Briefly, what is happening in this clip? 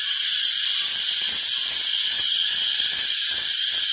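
Loud chorus of many crickets chirping, a dense high-pitched ringing in several layered tones with a fast pulsing texture.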